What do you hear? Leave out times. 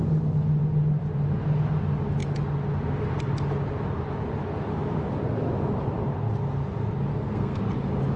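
Steady rolling noise of a Surly Bridge Club bicycle riding on paved road, tyre and wind noise on the action camera's microphone, with motor traffic around.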